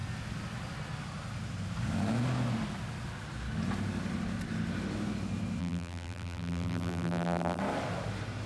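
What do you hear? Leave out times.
Off-road 4x4's engine revving up and down under load as it climbs a muddy slope: three surges in pitch, the last a long rising rev, over a steady low running note.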